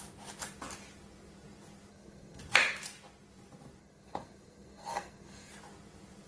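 Kitchen knife cutting through raw potatoes and knocking on a wooden cutting board: a handful of separate cuts, the loudest about two and a half seconds in.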